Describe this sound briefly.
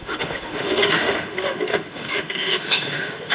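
Steel floor jack being moved and set in position under a backhoe's hydraulic pump: scattered metallic clanks and ratchet-like clicks.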